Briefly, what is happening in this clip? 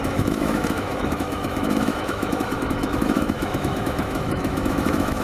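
Dirt bike engine running under load on a rocky trail, its revs rising and falling with the throttle.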